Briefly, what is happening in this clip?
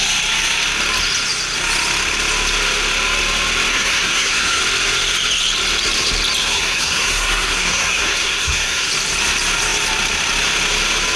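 Go-kart engine running under the driver's throttle, its pitch rising and falling again and again as the kart speeds up along the straights and slows for the corners.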